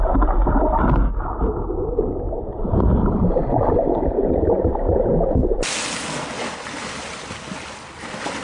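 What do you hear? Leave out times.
Water churned by a swimming elephant, heard muffled through a submerged camera.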